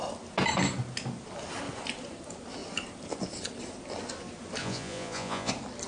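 Eating sounds of grilled tiger prawns being handled and chewed: a brief rustle near the start, a sharp knock about half a second in, then soft small clicks and chewing.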